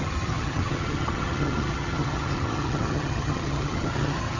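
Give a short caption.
Motorcycle engine running steadily at low speed while ridden along a sandy dirt street on half clutch.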